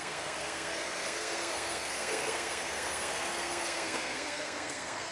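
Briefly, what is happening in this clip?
Angle grinder on metal.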